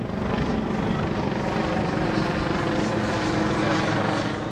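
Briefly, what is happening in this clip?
Steady drone of an aircraft engine, with crowd voices underneath.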